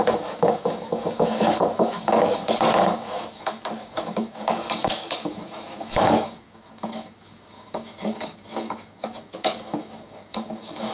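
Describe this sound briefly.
Shooting-stick poles being handled and fitted together on a wooden table: scraping and rubbing of the tube sections, broken by a handful of sharp clicks and knocks as parts snap into place or tap the tabletop.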